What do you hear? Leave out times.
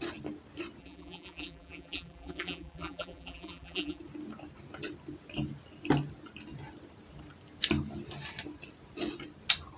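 Close-miked wet chewing and mouth clicks of someone eating rice and lentil dal by hand, with soft squishes of fingers gathering rice on the plate.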